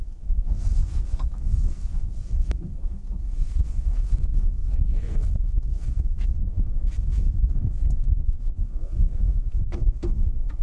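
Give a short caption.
Wind buffeting the microphone as a heavy, fluctuating rumble, with scattered knocks and clatter of handling aboard a small boat.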